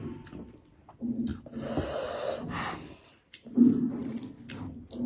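Fingers mixing rice into egg curry gravy on a plate, with soft wet squishing and small clicks. A long noisy breath runs from about a second in to three and a half, and a brief louder low thump comes near three and a half seconds in.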